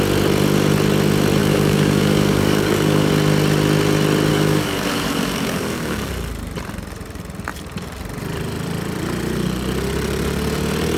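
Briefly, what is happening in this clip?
Honda Monkey minibike's small single-cylinder four-stroke engine running under way, its valves freshly adjusted.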